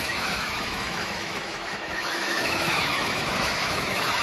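Battery-powered RC monster truck (New Bright Hot Wheels Rhinomite) driving, its electric motors and gears whirring and its big rubber tyres rolling on a hardwood floor, a steady noise.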